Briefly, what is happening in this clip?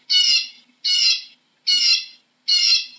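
Eurasian bullfinch calling.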